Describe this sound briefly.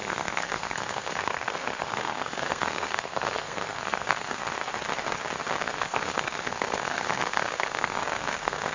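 Heavy rain falling steadily, pattering on corrugated metal roof sheets.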